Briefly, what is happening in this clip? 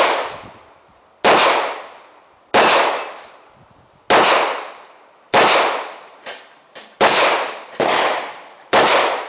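Llama 1911-pattern 9mm Parabellum pistol firing a string of about twenty shots, each trailing off in echo.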